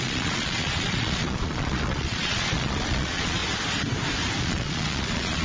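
Storm wind and heavy rain lashing in violent gusts, the wind buffeting the phone's microphone with a heavy rumble. The hiss swells and eases every second or so.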